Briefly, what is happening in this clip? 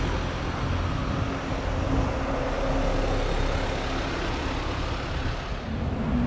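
Double-decker buses driving past close by, with engine drone and tyre noise over street traffic.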